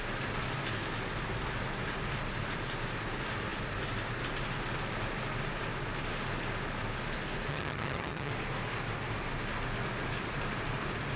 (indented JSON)
{
  "title": "Luodong Station, Taiwan - Heavy rain",
  "date": "2013-11-07 08:47:00",
  "description": "Morning at the station entrance, Binaural recordings, Zoom H4n+ Soundman OKM II",
  "latitude": "24.68",
  "longitude": "121.77",
  "altitude": "11",
  "timezone": "Asia/Taipei"
}